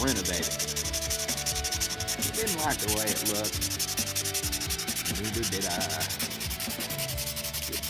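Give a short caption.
Continuous scratchy rubbing noise, with a few faint wavering tones now and then underneath.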